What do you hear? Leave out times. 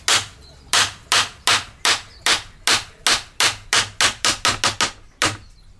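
A hammer striking wooden boards, driving a hand-cut dovetail joint home.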